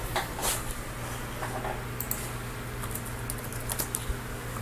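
Light, scattered clicks of typing on a computer keyboard, over a faint steady low hum, with a single sharper knock at the very start.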